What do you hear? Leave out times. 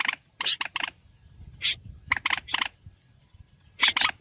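Bird-lure recording of moorhen and snipe calls.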